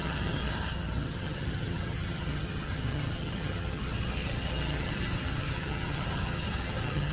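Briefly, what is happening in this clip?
Angle grinder cutting metal, a steady high whine over a low rumble.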